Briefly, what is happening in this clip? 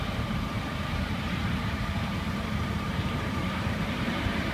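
Eurocopter EC135 T2+ twin-engine helicopter flying away at a distance: a steady low rotor rumble with faint steady whine tones above it.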